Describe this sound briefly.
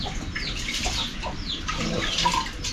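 Chicks peeping.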